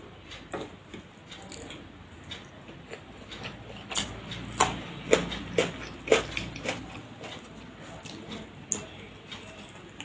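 Close-up eating sounds of a person eating by hand: chewing with wet mouth clicks and smacks, a run of louder clicks about halfway through.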